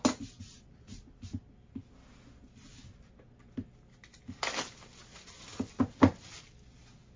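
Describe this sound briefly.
Small cardboard trading-card boxes being handled.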